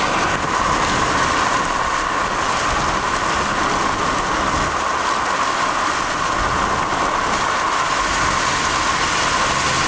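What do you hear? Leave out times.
Steady road and wind noise of a vehicle driving.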